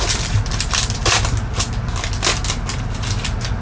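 Foil trading-card pack wrapper crinkling and cards being handled: a run of short, crackly rustles, loudest about one and a half seconds in and again about two and a half seconds in.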